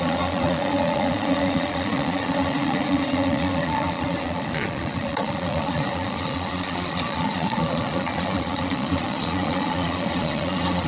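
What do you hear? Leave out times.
Several crawler excavators' diesel engines and hydraulics running as they dig, a steady mechanical hum with a few sharp knocks, the loudest late on.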